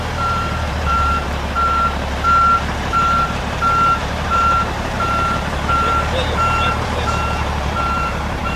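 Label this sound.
reversing alarm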